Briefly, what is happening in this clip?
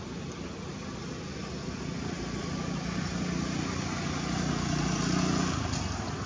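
Road traffic noise: a motor vehicle passing.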